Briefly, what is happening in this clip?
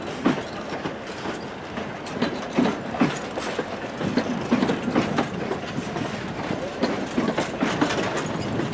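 Train of old wooden passenger carriages rolling past behind a steam tank locomotive, the wheels clattering over rail joints and points in irregular clicks and knocks.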